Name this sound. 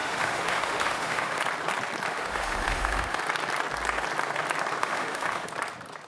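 crowd applause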